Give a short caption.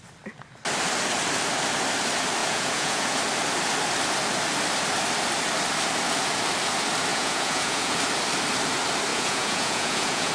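Small waterfall pouring over a rock ledge onto stones.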